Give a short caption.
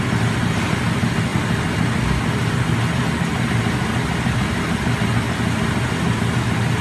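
Home-built neodymium magnet machine running, a small DC electric motor spinning its flywheel and magnet rotors with a steady mechanical hum.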